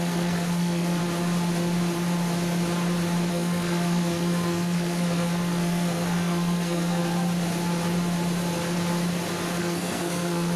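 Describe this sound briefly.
Automatic corrugated board-making machine running.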